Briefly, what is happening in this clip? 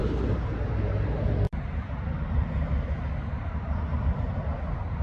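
Highway traffic: tyre and engine noise from passing vehicles.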